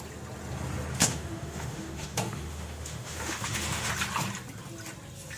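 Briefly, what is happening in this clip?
Hands splashing and rubbing in water in a metal basin in a stainless steel sink.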